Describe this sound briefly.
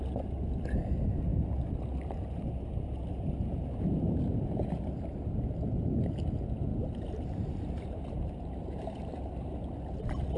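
Steady low rush of seawater washing against jetty rocks, with a few sharp clicks and knocks from handling the fly rod and line.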